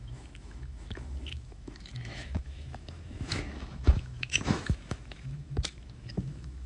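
Someone chewing gum close to the microphone: faint, irregular wet smacks and clicks, busiest around the middle.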